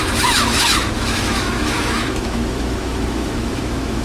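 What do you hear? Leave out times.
Screws being driven through a small cooling fan's plastic frame into an amplifier heatsink with a screwdriver, giving intermittent squeaky, grinding bursts over a steady hum.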